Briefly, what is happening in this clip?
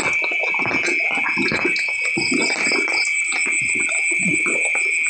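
Steady high chirring of night insects, with a scatter of short, irregular low sounds beneath it.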